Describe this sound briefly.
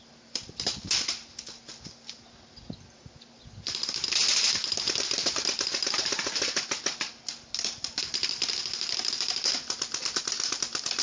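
Paintball markers firing: scattered pops and short volleys.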